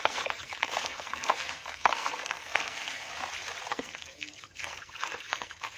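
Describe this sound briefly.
Hands crumbling dry, dusty chunks of dirt into a basin of water: a dense crackle of breaking crumbs mixed with water sloshing and splashing.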